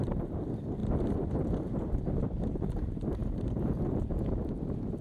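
Loud, low rumbling buffeting on a body-worn action camera's microphone, irregular and without any clear tone.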